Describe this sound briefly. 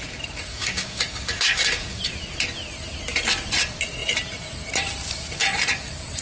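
Scattered light metallic clicks and taps as small wire pieces are worked by hand and fitted against an aluminium drink can.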